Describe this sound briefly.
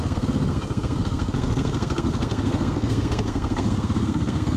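Kawasaki KLX-230R dirt bike's single-cylinder four-stroke engine running at steady, moderate revs while riding, heard close up from the bike itself, with a few light knocks and rattles of the bike over the trail.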